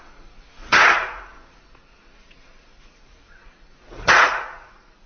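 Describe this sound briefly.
Three sharp, loud hand slaps.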